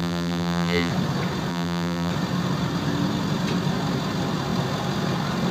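Steady low hum of a car engine idling, heard from inside the car's cabin.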